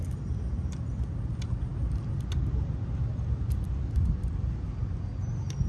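Scattered crisp clicks and cracks of fried tarantulas being pulled apart by hand, over a steady low rumble.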